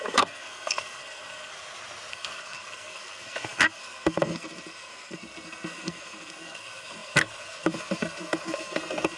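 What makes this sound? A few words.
toy train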